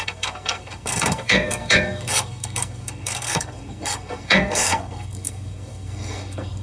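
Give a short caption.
Socket ratchet clicking in irregular runs as the oil drain plug is snugged back into the oil pan of a Hummer H1's 6.5 turbo diesel.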